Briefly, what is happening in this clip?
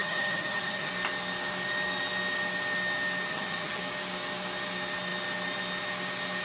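KitchenAid stand mixer motor running steadily, driving the Gourmet Pasta Press attachment as it extrudes noodles.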